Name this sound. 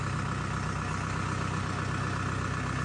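vehicle engine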